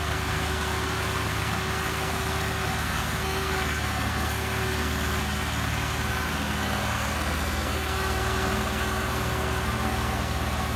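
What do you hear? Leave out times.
Diesel engines of a Massey Ferguson 385 and a Ford 3610 tractor running steadily under load while they pull a heavily loaded trolley in tandem.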